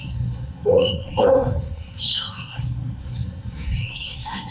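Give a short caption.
Small birds chirping and calling repeatedly.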